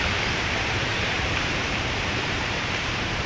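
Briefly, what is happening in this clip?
Steady rushing of a river with a small waterfall, an even wash of water noise that eases down a little.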